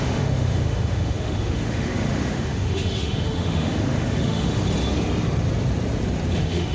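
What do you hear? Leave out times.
Motorcycle riding slowly through heavy road traffic: a loud, steady low rumble of the bike and the surrounding vehicles.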